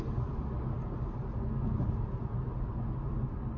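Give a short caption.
Honda Accord 2.0T's turbocharged four-cylinder engine and road noise, heard from inside the cabin while driving at speed. A steady low rumble runs throughout, and the engine note rises and eases a few times.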